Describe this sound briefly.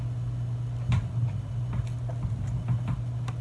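A handful of light, scattered clicks and taps over a steady low hum.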